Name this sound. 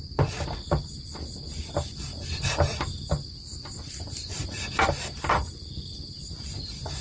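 cleaver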